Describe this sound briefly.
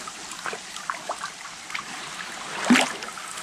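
Open canoe being paddled on calm water: faint dripping and trickling from the paddles.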